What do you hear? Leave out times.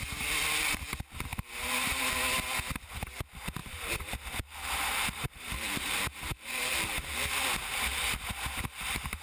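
Motocross bike engine revving hard, its pitch rising and falling again and again as it races. Constant knocking and rattling come through from the helmet camera's loose mount.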